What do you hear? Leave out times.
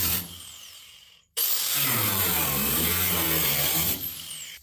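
A handheld cut-off wheel slicing through old sheet-metal quarter panel in two bursts, each ending with the pitch falling away as the disc spins down on release.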